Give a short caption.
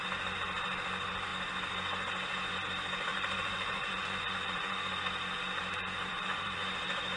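Light helicopter's engine and rotor running steadily in flight, heard inside the cabin: a constant drone with a low, regular throb.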